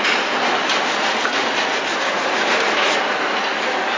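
Hand brush scrubbing a sneaker in quick, rhythmic strokes, plainest between about one and three seconds in, over a steady hiss.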